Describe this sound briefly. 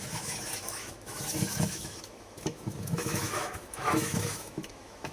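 Sticky lint roller rolled back and forth over a cabinet shelf, its adhesive sheet crackling and rasping as it picks up dust and grit, in several strokes.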